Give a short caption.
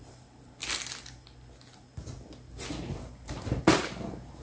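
Unboxing handling noise: packing paper and plastic rustling and crinkling, with dull knocks as a product box and a small tripod are moved about and set down on a table, at irregular moments.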